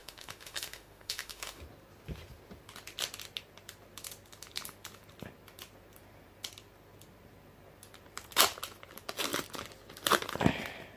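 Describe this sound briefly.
Foil wrapper of a Pokémon trading-card booster pack crinkling as fingers pick at it and tear it open. Short crackles run throughout.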